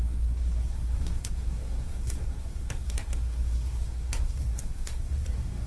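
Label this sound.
adhesive tape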